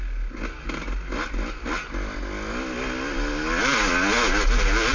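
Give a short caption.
Dirt bike engine revving up and down again and again as the rider rolls the throttle and shifts through the gears, with wind rumbling on the microphone.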